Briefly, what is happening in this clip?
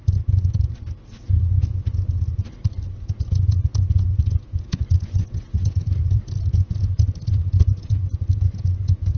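Fast typing on a computer keyboard.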